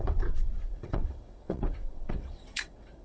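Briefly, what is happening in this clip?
Light clicks and knocks from a fishing rod and reel being handled.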